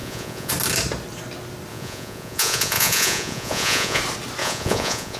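Hands working the plastic push-through mounting ties and locking clips of an electric fan on a radiator. A short clatter comes just under a second in, a longer, louder clattering rustle about two and a half seconds in, then softer handling noises.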